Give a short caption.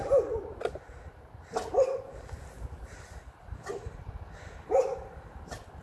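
Wolfdog puppy giving short, high whining yelps and barks.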